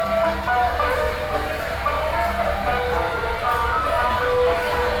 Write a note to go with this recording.
Festivals, Walking on the road, Variety show, Keelung Mid.Summer Ghost Festival